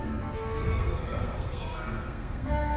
In the gallery, Workers are repairing the door, Artists are repairing his artworks, Sony PCM D50 + Soundman OKM II